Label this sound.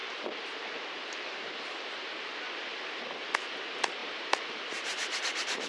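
hands rubbing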